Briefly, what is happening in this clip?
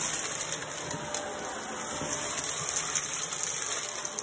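Upright vacuum cleaner running over carpet with a steady rushing of suction, while small debris such as pom-poms, sequins and crumbs rattles and clicks as it is sucked up the nozzle.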